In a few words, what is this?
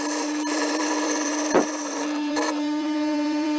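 disc sander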